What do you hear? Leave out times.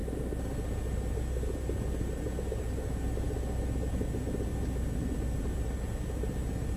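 Single-engine light airplane's piston engine and propeller running steadily at low taxi power, heard inside the cockpit. A fast, even pulse runs through the steady engine sound.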